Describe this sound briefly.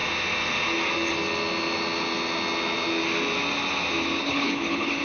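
EMCOTURN E65 CNC lathe machining brass bar stock: a steady mechanical whir.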